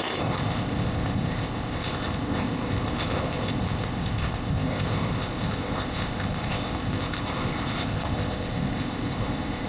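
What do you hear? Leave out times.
Leather lace being pulled through the lace holes of a baseball glove during palm relacing.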